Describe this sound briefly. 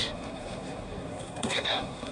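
A lint-free cloth rubbing and wiping over the glass of an iPhone LCD panel, with scattered light clicks, ticks and a few short scrapes from handling the panel and cloth, over a steady low hum.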